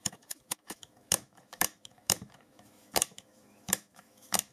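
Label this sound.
drill switch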